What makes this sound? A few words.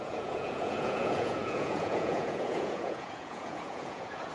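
train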